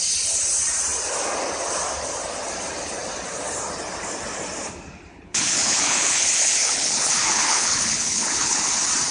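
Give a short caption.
High-pressure water jet from a Kärcher HD 6/15-4 Classic pressure washer lance hissing steadily as it sprays a car's body.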